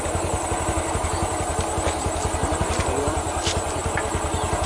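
A small engine idling with a steady, even low pulse of about a dozen beats a second, like a motorcycle at idle. A few faint high chirps come in over it.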